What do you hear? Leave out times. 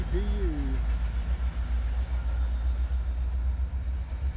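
Low, steady rumble of a departing Norfolk Southern freight train, with its locomotives' diesel engines heard from behind as it pulls away.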